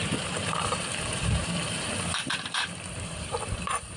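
Steel spoon clinking and scraping against a clay pot as cashews and cherry tomatoes are stirred in hot oil, over a faint frying sizzle. A quick cluster of sharp clinks comes about two and a half seconds in, with a few more near the end.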